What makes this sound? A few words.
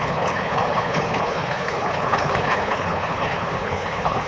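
steam locomotive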